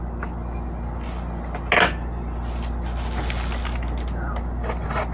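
Small hard objects handled by hand on a work surface: scattered light clicks and taps, with one sharp knock about two seconds in, over a steady low hum.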